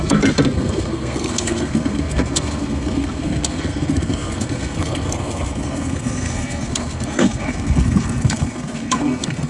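Handling knocks from a plastic water bottle and hands working a drinking-water fountain, over a steady low rumble. The loudest knocks come about half a second in and again at about seven and a half seconds.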